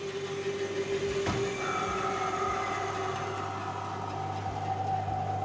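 Steady machine hum and whine of a Felder bandsaw and its dust extraction running. About a second in, a click, after which the whine moves to a higher pitch that slowly sinks.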